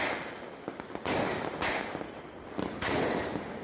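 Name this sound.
fireworks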